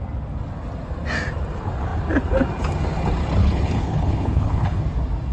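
Low rumble of a motor vehicle passing on the street. It swells through the middle and eases off near the end.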